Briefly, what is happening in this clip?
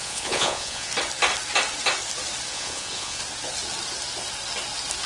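Choux pastry dough sizzling as it is cooked in a saucepan, being stirred and pressed with a silicone spatula.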